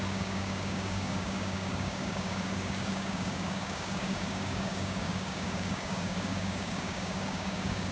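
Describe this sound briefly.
Motorboat engine running steadily at towing speed, a constant low hum, over the rush of the churning wake water.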